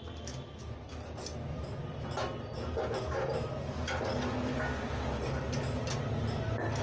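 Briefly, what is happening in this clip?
Metal parts and tools clinking and knocking while a 14-inch cut-off machine is worked on.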